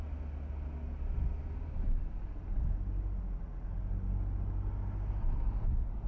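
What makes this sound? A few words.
car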